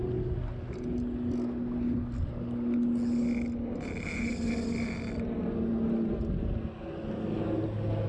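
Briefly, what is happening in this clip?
Shimano Twin Power spinning reel being cranked under load while fighting a fish, its gears humming in a steady tone that shifts up and down in pitch as the winding speed changes.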